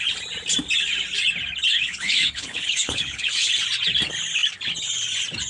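Budgerigars chattering and squawking without a break, many birds at once, with a few short sharp knocks mixed in; the loudest knock comes a little after halfway.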